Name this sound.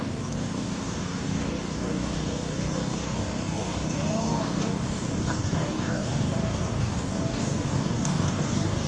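ambient noise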